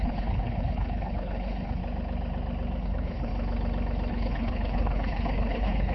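Compact John Deere tractor engine running steadily while its front loader raises a plastic IBC water tote.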